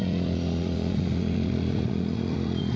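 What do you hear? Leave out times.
Small quad bike (ATV) engine running as it drives up and passes close by.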